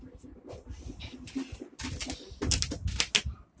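Clear sellotape being worked off a cardboard TV carton by hand: low scratching, then a few short, loud ripping noises about two seconds in.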